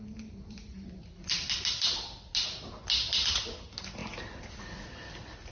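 IWISS iCrimp PEX clamp tool clicking in two quick runs of sharp clicks, about one and a half and three seconds in, as its jaws are worked onto a clamp ring on PEX pipe.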